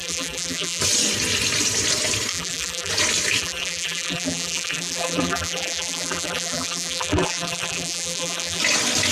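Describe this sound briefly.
Kitchen tap running into a stainless steel sink while raw meat is rinsed by hand under the stream.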